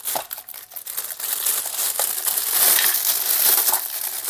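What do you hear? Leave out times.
Thin clear plastic bag crinkling and rustling as a plastic pooper scooper is worked out of it by hand, an irregular crackle throughout.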